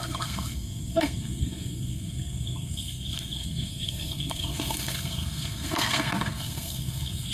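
Hoe digging into wet mud, with sloshing and splashing of shallow water. Three sharp knocks stand out: one about a second in, and two close together near the end.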